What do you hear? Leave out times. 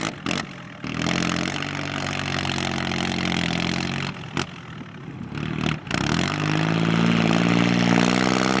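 Kubota L3608 tractor's three-cylinder diesel engine with a loud racing exhaust pipe, revved up and down again and again as it works pushing earth.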